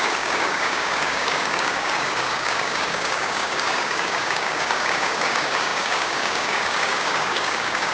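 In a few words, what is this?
applause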